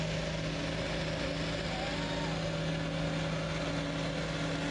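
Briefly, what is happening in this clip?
Turbocharged International Harvester Farmall diesel tractor engine under full load pulling a weight-transfer sled, a loud steady drone that holds one pitch throughout.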